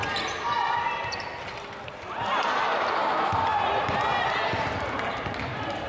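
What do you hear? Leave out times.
Live basketball game sound in a gym: a busy blend of crowd and player voices with a basketball bouncing on the hardwood and scattered short impacts.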